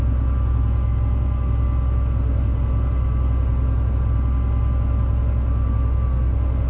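Fendt 936 tractor running steadily under load while pulling a seed drill across the field, heard from the cab: a constant deep engine drone with a steady whine above it.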